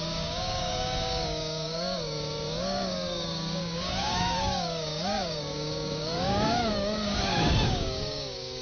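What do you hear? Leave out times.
FPV racing quadcopter's four brushless 2207 motors and propellers whining, the pitch rising and falling over and over with throttle changes, heard through the onboard camera's microphone.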